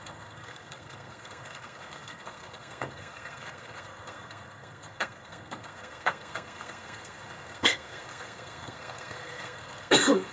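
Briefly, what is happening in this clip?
Heavy rain falling steadily on a wooden shed, with scattered sharp ticks throughout.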